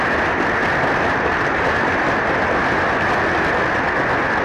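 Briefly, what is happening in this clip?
Large audience applauding.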